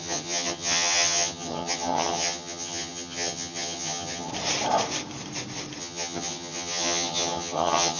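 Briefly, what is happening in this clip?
Paintbrush scrubbing and stroking across watercolour paper in irregular short scratchy strokes, with a faint steady hum underneath.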